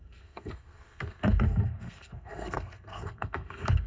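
Pages of a picture book being turned and handled: paper rustling with several sharp knocks and taps, the loudest about one and a half seconds in.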